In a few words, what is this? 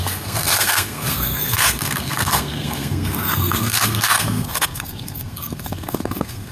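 coconut husk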